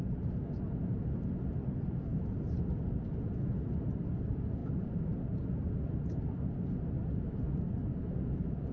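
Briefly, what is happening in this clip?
Steady jet airliner cabin noise in flight: a constant low rush of engine and airflow, with a few faint clicks.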